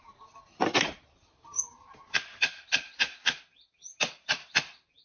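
Claw hammer striking the top rail of a wooden cabinet frame: eleven sharp blows in three quick runs of five, three and three, about three a second, after one heavier knock about half a second in. Faint bird chirps sound between the blows.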